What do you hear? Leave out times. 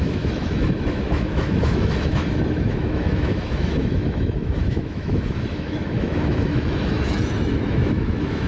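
Boxcars and tank cars of a mixed freight train rolling steadily past at trackside. The wheels rumble on the rail, with a continuous clickety-clack as they cross the rail joints.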